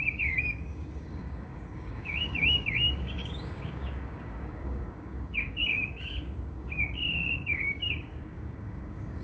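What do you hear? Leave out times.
Small bird chirping.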